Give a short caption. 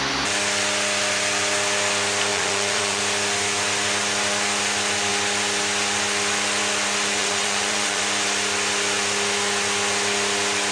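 Steady electrical hum with faint hiss.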